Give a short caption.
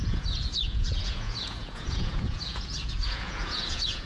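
Many small birds chirping busily and without a break, with a low rumble of handling underneath.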